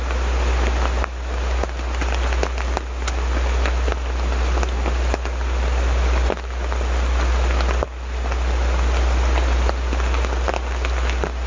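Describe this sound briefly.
Rain bouncing off a photo blind, heard from inside it: a steady patter of drops with frequent sharper single hits, over a steady low rumble.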